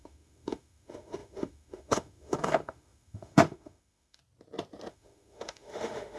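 Hands turning and scratching at a cardboard parcel wrapped in packing tape: a run of irregular scrapes and scratches, the loudest about three seconds in.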